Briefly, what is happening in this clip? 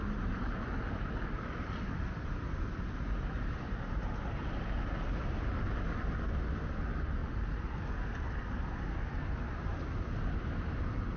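Steady outdoor ambience: a constant wash of road traffic noise, unbroken throughout.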